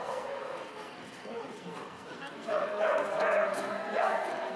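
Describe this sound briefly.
A dog barking repeatedly.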